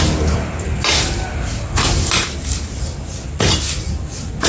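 Long-handled garden tool chopping and scraping through dry grass and soil, with about six short strokes roughly a second apart.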